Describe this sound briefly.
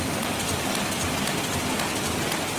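KM330 paper bag machine running at production speed.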